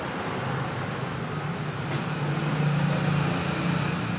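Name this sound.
motor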